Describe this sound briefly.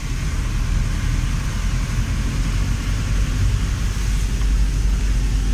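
Road noise inside a moving vehicle: a steady low rumble of engine and tyres, with a faint hiss over it.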